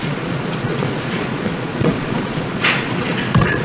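A few isolated sharp clicks from laptop keys and trackpad over quiet room tone.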